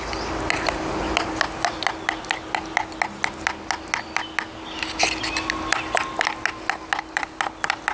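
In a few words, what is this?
stirring utensil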